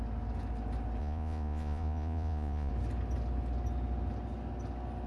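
Camper van on the road: steady engine and road rumble with a thin, steady whine above it.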